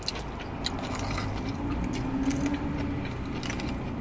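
Close-up eating sounds: chewing and short wet mouth smacks as fried chicken wings and lo mein noodles are eaten, over a steady low hum.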